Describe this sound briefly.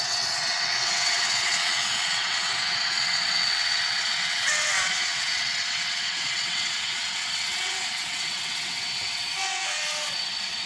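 Bachmann OO gauge Class 57 model locomotive's DCC sound decoder playing a steady diesel engine sound through its small speaker, thin and without bass, over the whine and rattle of the model running on the track.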